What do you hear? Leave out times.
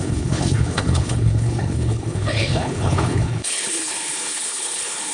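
Handheld electric stone cutter with a diamond blade wet-cutting a granite countertop slab.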